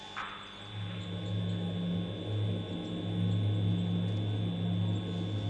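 Steady electrical hum with a thin high-pitched whine, typical of a night-vision security camera's microphone; a stronger low hum comes in about a second in and wavers, dropping out briefly every second or so.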